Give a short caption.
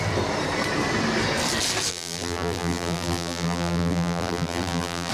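Boat engine running with a steady low hum, under wind buffeting the microphone and the rush of water past the hull.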